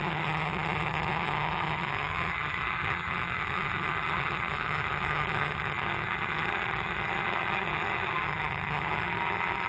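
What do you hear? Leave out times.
DJI Phantom quadcopter's electric motors and propellers buzzing loudly, heard up close from the GoPro mounted on the drone. The whine rises and falls in pitch several times as the motors change speed in flight.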